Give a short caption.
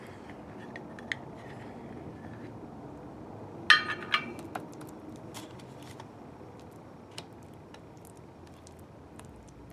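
Spatula scraping and tapping against a small metal measuring cup as sticky raspberry preserves are scooped out and dabbed onto dough: scattered light clicks and scrapes.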